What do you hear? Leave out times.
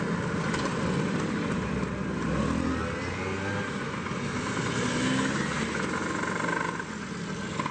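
Several Vespa scooters riding past close by one after another, their small engines revving and shifting pitch as each passes.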